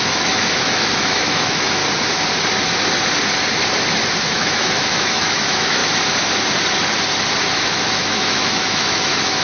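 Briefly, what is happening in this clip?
Steady rushing hiss of water jetting out of a turbine condenser during backwash, with a faint steady whine underneath.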